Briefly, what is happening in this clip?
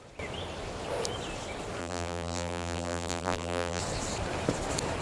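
A few small birds chirping in quiet countryside.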